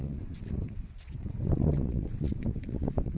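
Footsteps on a paved path, irregular taps over a low rumble that grows a little louder about halfway through.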